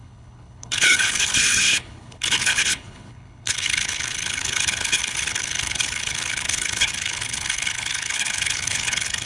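Small electric motors of Gibson G-Force robotic guitar tuners whirring in three short bursts separated by silent gaps, then a continuous whir from about three seconds in.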